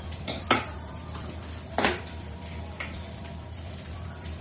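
Food sizzling steadily on a moo kata tabletop grill pan, with a few sharp clinks of utensils against the pan and dishes.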